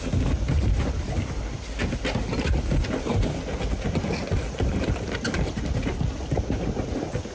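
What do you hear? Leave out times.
Paws of two large dogs, a golden retriever and a malamute, thudding irregularly on a wet trampoline mat as they trot around.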